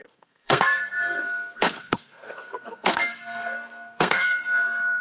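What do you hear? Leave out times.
Rifle shots fired at steel targets, each hit answered by a metallic clang and ring from the steel plate. Single shots come first.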